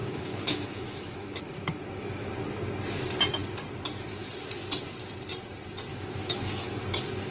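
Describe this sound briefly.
Garlic frying in oil in a steel wok, sizzling steadily.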